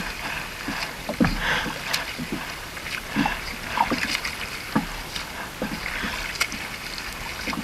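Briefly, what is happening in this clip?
Water splashing and sloshing close around a paddled kayak, a steady run of small irregular splashes, heard through a GoPro sitting just above the waterline.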